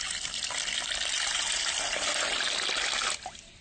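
Water poured in a steady stream into a stainless steel bowl of cut raw pork belly, splashing over the meat to rinse it; the pour stops suddenly a little over three seconds in.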